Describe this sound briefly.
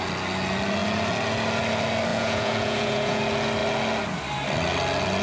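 Lifted mud truck's engine running hard at high, steady revs as it works through deep mud.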